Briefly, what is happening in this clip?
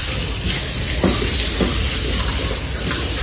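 Piglets feeding at a tyre feeder, with a few faint grunts over a steady hiss.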